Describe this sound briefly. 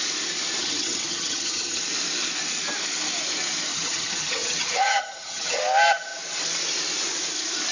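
Steady hiss of steam from Lehigh Valley Coal #126, a coal-burning 0-6-0 steam locomotive, standing with its passenger train.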